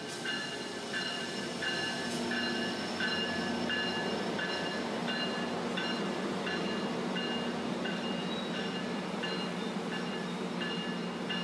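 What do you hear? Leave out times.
Amtrak F59PHI diesel locomotive pulling a passenger train into the station.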